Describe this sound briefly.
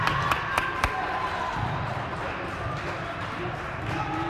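Players' voices shouting and calling in an echoing gymnasium during a volleyball rally, with sharp knocks of ball contacts and claps.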